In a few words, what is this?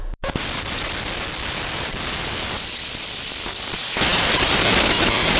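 static noise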